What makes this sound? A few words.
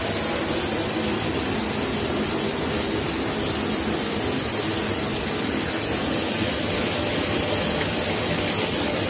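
shower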